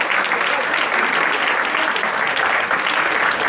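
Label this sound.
applause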